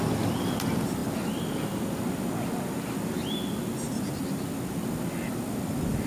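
Outdoor background with a steady low rumble, a few short chirps from small birds and one sharp click about half a second in.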